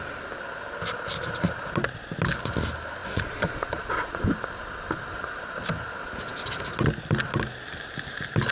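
Scattered light clicks and taps, a few clustered about one and a half seconds in and again near the end, over a faint steady hum.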